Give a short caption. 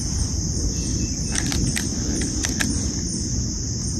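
Steady high-pitched insect chorus.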